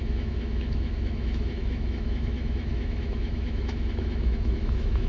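A GMC Sierra's 5.3-litre direct-injected V8 idling steadily while the scan tool runs an automated injector balance test. A couple of brief clicks come near the end.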